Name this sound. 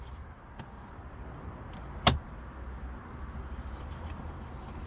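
gear lever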